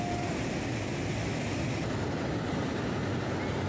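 Flood-swollen Teesta river rushing past in a steady, deep roar of fast water. A brief steady tone stops about half a second in.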